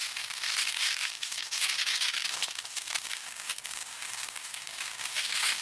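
Leafy kale plants rustling and crackling as they are pulled up by the roots and gathered into an armful: a continuous run of crinkling leaves and small snaps.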